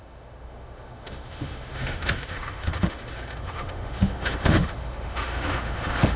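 Wind gusting on the microphone, building steadily in strength, with several sharp metallic jingles and clinks through it.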